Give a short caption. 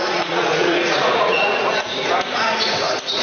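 Indistinct chatter of several people echoing in a large tiled hall, with scattered sharp clicks and knocks throughout.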